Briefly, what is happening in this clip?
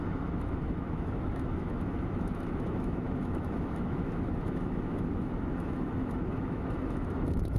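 Steady road and engine noise heard from inside a moving car's cabin.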